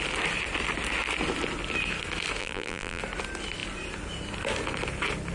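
Crinkling and rustling of a thin black plastic courier mailer bag being handled, with scattered small crackles. A single sharp snip of scissors cutting into the plastic about four and a half seconds in.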